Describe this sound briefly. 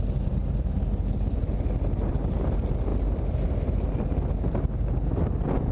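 Powerboat engine running at low speed while the boat idles through a marina, a steady low rumble.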